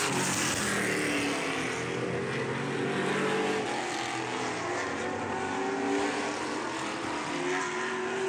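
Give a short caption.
Several stock race cars running laps of an oval track. Their engines climb and fall in pitch as they accelerate and lift, with a louder rush each time a car passes close by, several times.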